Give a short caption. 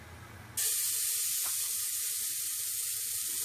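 Curry spice paste hitting very hot oil in a stainless steel pot.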